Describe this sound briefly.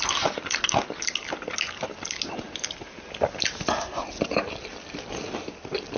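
Close-up chewing and crunching of crispy boneless fried chicken: a steady run of crisp bites and chews.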